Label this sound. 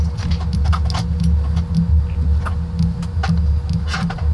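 keyboard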